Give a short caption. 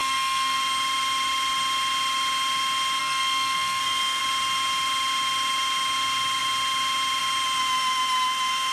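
Air-powered die grinder with a cutoff wheel running at speed: a loud, steady high whine with an air hiss.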